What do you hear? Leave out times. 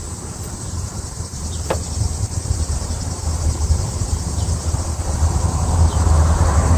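Steady high-pitched insect chorus from the surrounding trees.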